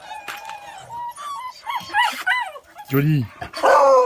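Beagles whining and yipping in high, bending cries, then breaking into a loud bay near the end.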